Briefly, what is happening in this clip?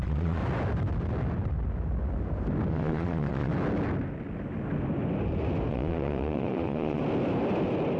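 Atlas-Centaur rocket exploding in flight: a long, deep, noisy rumble of the blast.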